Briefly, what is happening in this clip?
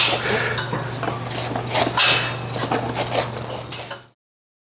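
Sectional garage door being raised.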